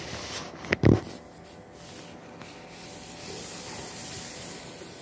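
Two kittens scuffling on a corrugated cardboard scratcher: a sharp knock and a heavy thump about a second in, then soft rubbing and scratching of paws and claws on the cardboard.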